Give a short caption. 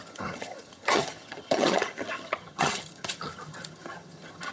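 A Samoyed making noises as it plays with a ball, in short separate sounds with gaps between, mixed with scattered knocks and rustles.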